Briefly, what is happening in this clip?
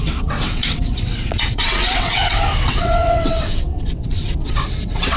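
A small hand trowel scraping and knocking against the inside of a terracotta clay pot as potting soil is dug out, in quick repeated strokes.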